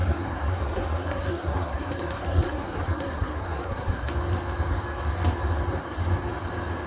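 Lidded saucepan of laksa broth simmering on a gas stove: a steady low rumble with scattered light ticks and clicks.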